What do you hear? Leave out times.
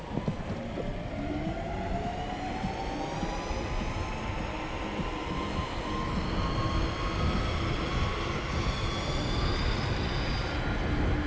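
Vsett 10+ electric scooter's dual hub motors whining as it accelerates to speed.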